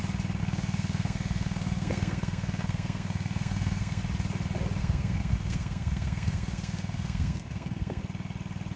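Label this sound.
engine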